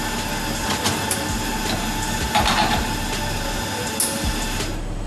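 Espresso machine running with a steady hiss while the portafilter is handled, with sharp metal clicks and a short run of clanks midway; the hiss cuts off suddenly near the end.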